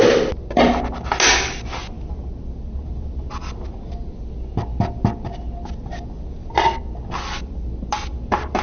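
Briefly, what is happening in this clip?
Hands handling a book-shaped metal tea tin with a hinged lid.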